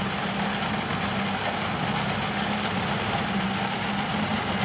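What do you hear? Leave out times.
Eschlböck Biber 84 wood chipper and its drive engine running at a steady speed, with an even, unchanging hum.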